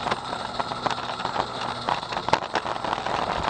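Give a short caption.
A 16mm-scale garden-railway train running along SM32 track, heard from on board: a steady rattle of wheels with many small clicks over the rail.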